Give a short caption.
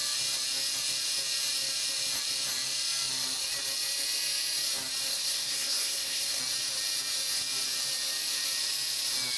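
Cordless angle grinder cutting through a steel reinforcing bar set in reinforced concrete, running continuously under load.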